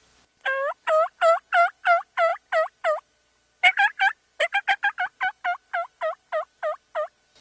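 Two-reed diaphragm turkey mouth call blown to imitate a hen turkey: a run of about nine yelps, a short quick burst of notes, then a faster run of about a dozen yelps.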